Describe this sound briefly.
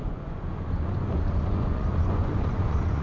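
Motorcycle on the move: wind rush and engine and road noise, dominated by a low rumble, picked up by a camera mic behind a furry windshield.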